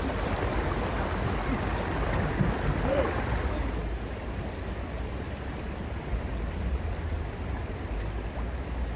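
Steady rushing of floodwater flowing through a street. It drops slightly in level about four seconds in.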